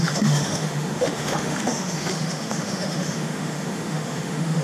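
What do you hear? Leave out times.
Creek water trickling over a shallow rocky riffle.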